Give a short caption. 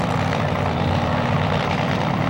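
Drag-racing funny car's supercharged V8 idling at the starting line.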